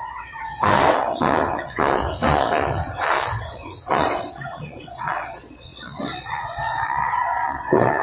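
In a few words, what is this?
knocks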